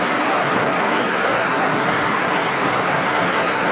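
Steady background hiss with a faint low hum: quiet room tone with no distinct events.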